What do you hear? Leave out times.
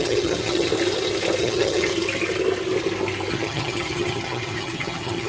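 Water running steadily into the tub of a Whirlpool top-loading washing machine as it fills.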